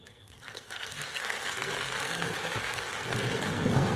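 Audience applause that starts about a second in and builds to a steady level.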